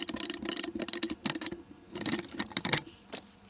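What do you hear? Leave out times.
Hands twisting and pulling on the wiring and fuse inside an opened battery charger: irregular metallic clicks, rattles and rustling, coming in busy spells.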